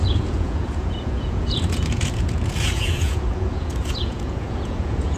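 Outdoor background: a steady low rumble with a few short, faint bird chirps scattered through it.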